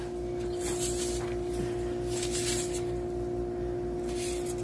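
A steady low hum with a higher overtone, with faint brief rustles three times as shredded cheese is spread by hand over mini pizzas on a foam plate.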